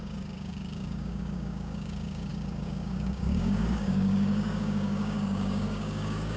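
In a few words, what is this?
car engine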